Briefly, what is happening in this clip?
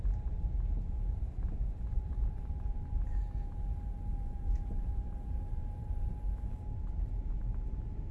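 Car driving slowly, heard from inside the cabin: a steady low rumble of engine and tyres on a concrete road.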